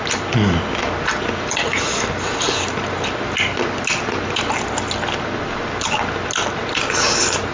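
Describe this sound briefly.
Close-miked chewing and biting of sauced fried chicken: irregular wet crunches, smacks and mouth clicks as the meat is torn from a drumstick.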